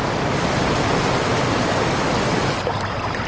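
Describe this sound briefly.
Rushing water of river rapids, a steady splashing hiss.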